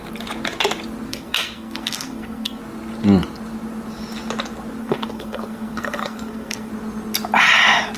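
Plastic sports-drink bottle cap twisted open with a series of sharp clicks and crackles, then drinking, and a loud breathy "ahh" about seven and a half seconds in, followed by a knock. A low steady hum runs underneath.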